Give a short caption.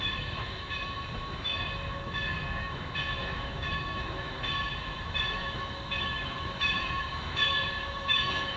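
Everett Railroad No. 11 steam locomotive approaching, its bell ringing with steady, even strokes over the low rumble of the moving engine.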